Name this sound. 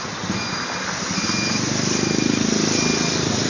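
vehicle engine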